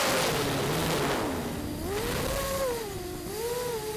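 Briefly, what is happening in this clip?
Electric motors and propellers of an FPV drone, heard from its onboard camera.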